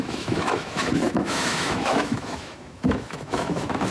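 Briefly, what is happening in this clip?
Louis Vuitton cardboard gift box being handled and its lid taken off: faint taps, scrapes and a soft sliding rustle.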